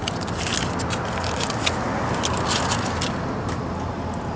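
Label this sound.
foil wrapper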